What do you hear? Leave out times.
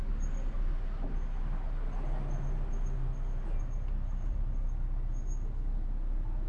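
Car driving slowly through city traffic: a steady low rumble of engine and tyre noise, with other traffic around.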